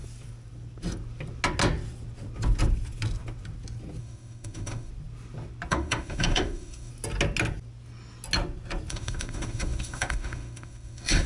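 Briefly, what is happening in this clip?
Adjustable wrench working a brass flare nut on a copper refrigerant line, tightening a new TXV: scattered metallic clicks, knocks and short scrapes.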